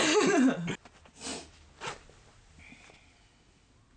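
A young woman laughing loudly for about a second, then two short soft sounds and quiet.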